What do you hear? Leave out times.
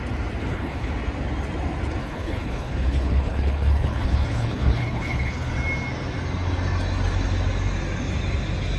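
Steady outdoor rumble of wind buffeting the phone's microphone, with road traffic in the background.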